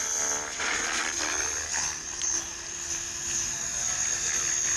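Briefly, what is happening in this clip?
Radio-controlled 3D helicopter flying aerobatics overhead. It gives a steady high, slightly wavering whine broken by many short sharp swishes.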